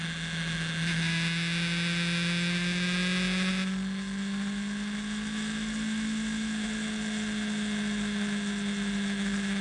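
Motorcycle engine running at a steady cruising pace, its note drifting slowly up and then down, with wind rushing past the moving camera, heavier from about half a second in until about three and a half seconds in.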